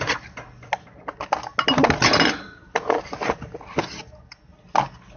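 Metal wire shopping cart rattling and clinking as it is handled, with loose clicks throughout, a dense run of clatter about one and a half seconds in and a single sharp clink near the end.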